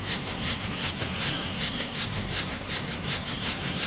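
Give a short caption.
Domestic cat purring steadily, a fast, even rasp, as its face is rubbed by hand.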